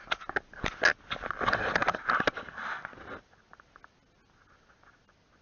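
Loud rustling and scraping right on the microphone, with sharp clicks, lasting about three seconds before it drops away: dry grass brushing against the camera.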